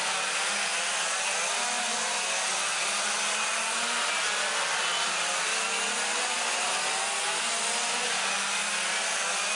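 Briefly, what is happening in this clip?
Several quarter-scale RC race cars' small engines buzzing together as they lap, each one rising and falling in pitch as it speeds up and slows for the turns, overlapping without a break.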